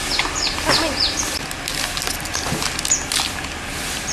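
Small birds chirping: many quick, high chirps, each falling in pitch, with a few light clicks among them.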